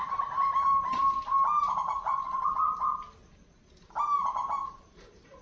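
Zebra dove singing: one long, rapidly pulsing coo phrase lasting about three and a half seconds, then a shorter phrase about four seconds in.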